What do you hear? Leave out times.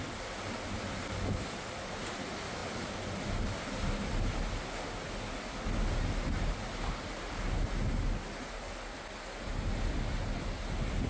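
Steady rushing of a ferry's churning wake, heard from the stern.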